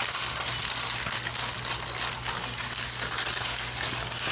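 Clear plastic zip-lock bag crinkling as it is handled, an irregular run of crackly rustles.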